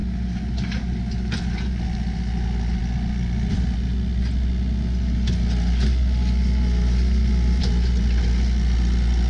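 Komatsu SK1020 skid steer's diesel engine running steadily and growing a little louder as the Bradco 75 skeleton rock bucket works into a rock pile, with a few sharp clanks of rock against the bucket. The sound cuts in abruptly just after the start.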